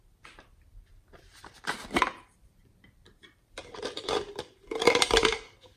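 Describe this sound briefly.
Clay being squeezed out of a plastic piping bag onto slime.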